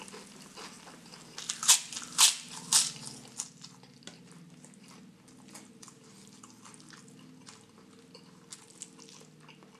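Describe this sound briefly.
Close-miked mukbang eating: wet chewing and smacking of spicy squid and rice eaten by hand.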